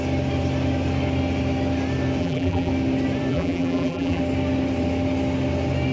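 A passenger boat's engine running steadily under way, a constant low drone heard from on board the open-sided boat.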